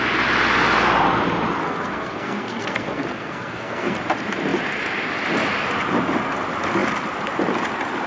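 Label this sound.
wind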